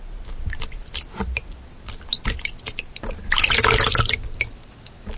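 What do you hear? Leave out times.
Bare hands swishing and scooping water in a plastic basin, in short irregular splashes and drips.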